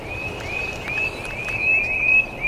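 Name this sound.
animal calls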